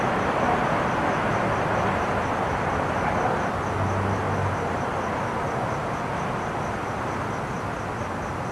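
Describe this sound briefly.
Outdoor night ambience: a cricket chirping faintly and evenly in a rapid high pulse over a steady broad rushing background noise.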